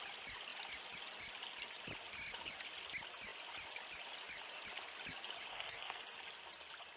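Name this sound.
bird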